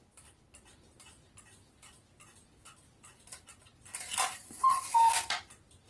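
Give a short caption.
Cuckoo clock calling.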